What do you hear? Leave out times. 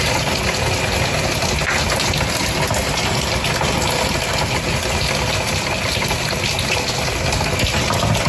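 Rainwater pouring down from the house gutters in a heavy downpour, a steady rushing splash.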